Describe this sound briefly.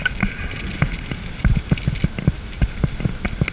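Strong sea wind buffeting a small action camera's microphone: a gusting rumble full of irregular crackles and knocks, with a faint steady whine underneath.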